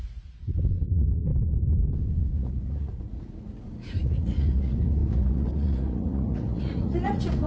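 Dramatic background film score: a deep rumbling drone with sustained low tones coming in about halfway through.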